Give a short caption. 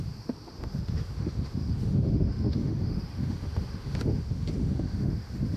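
Wind buffeting the microphone outdoors: a low, gusting rumble that swells and dips.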